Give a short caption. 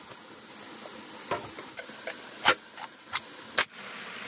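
Sharp knocks and strikes, some in quick runs of four to six, over a steady hiss of running water.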